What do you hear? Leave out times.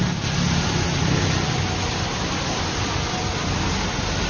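Heavy rain falling steadily on a city street, an even hiss, with vehicles driving past on the wet road.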